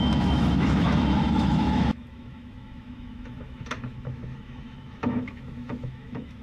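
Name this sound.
noise, tyres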